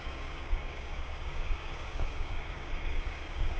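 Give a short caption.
Off-road 4x4 jeep driving through shallow water and wet volcanic sand: a steady rush of tyre spray and wind buffeting the outside-mounted camera over a low engine rumble.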